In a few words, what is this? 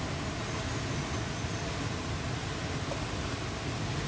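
rushing noise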